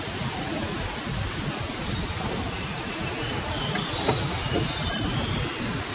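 Reely Free Men RC crawler's electric motor and gears whining faintly as it creeps over the creek rocks, over a steady outdoor hiss, with a few soft clicks and a brief hissing burst about five seconds in.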